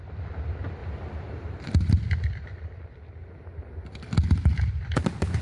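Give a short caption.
Aerial firework shells bursting in rapid succession.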